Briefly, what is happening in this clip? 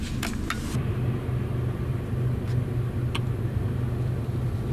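Steady low rumble of an idling car heard from inside the cabin.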